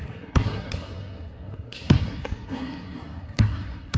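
A volleyball bounced on a hardwood gym floor, about five sharp thuds at uneven gaps, with two close together near the end, each ringing briefly in the hall.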